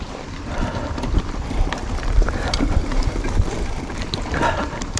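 Silverback Stride SX 29 hardtail mountain bike ridden over rough trail, the bike rattling and clicking with irregular knocks over a low rumble.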